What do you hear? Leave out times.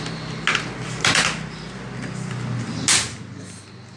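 Plastic screen bezel of a Dell Inspiron 3442 laptop lid being pressed into place by hand.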